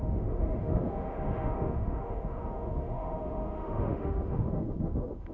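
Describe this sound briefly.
Heavy rumble of a passing freight train that breaks off abruptly.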